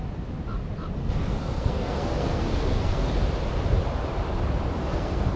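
Surf washing on a beach, swelling about a second in, under a steady low rumble of wind on the microphone.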